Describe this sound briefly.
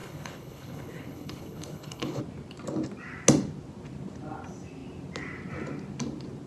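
Plastic Lego bricks clicking and tapping as small pieces are handled and pressed together: a few scattered clicks.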